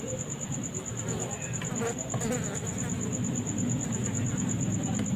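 A cricket's high, steady pulsing trill, about ten pulses a second, over a faint low hum.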